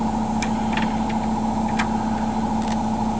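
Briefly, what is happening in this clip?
A steady mechanical hum throughout, with a scattering of small sharp clicks and taps as a plastic roller wheel and its screw are handled and fitted onto an aluminium shower-door frame.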